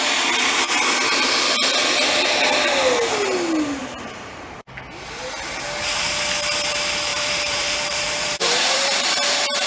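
Ridgid wet/dry shop vacuum running, with a steady motor whine over rushing air as it sucks a string-pulling mouse through underground conduit. The whine winds down about two and a half to three and a half seconds in, then spins back up about five and a half seconds in and holds steady.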